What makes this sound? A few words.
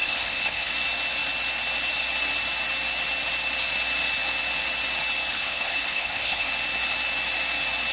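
cordless drill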